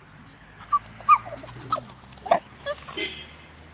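A dog giving several short, high-pitched whimpers in quick succession, starting about a second in.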